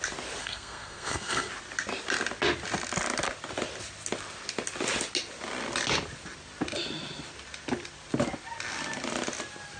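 White high-top sneakers being pulled off by hand: scattered rustling and creaking of the shoes and clothing with many small clicks, and two sharp knocks, one about a quarter of the way in and one just past halfway.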